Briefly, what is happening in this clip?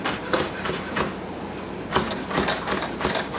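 Chef's knife chopping celery stalks on a plastic cutting board.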